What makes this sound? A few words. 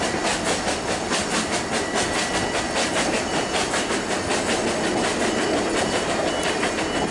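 steam train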